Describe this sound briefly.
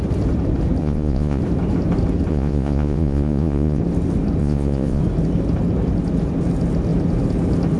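Cabin noise inside an Airbus A320 rolling along the runway after touchdown: a steady low rumble from the engines and the wheels on the runway, with a steady hum under it. A few light clicks or rattles come through now and then.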